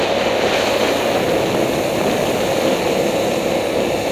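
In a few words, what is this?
ATV engine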